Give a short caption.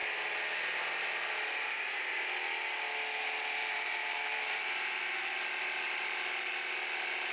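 Corded electric jigsaw cutting through a wooden board, its motor running steadily as the blade saws.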